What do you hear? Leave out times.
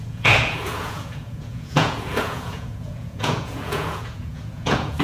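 A run of short, irregular knocks and bumps, about eight in all.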